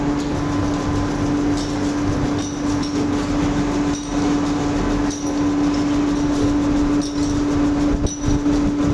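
Cast aluminium motorcycle brake shoes being snapped off their casting tree and falling into a steel tub: a string of sharp metallic clinks and knocks, roughly one a second, over a steady machine hum.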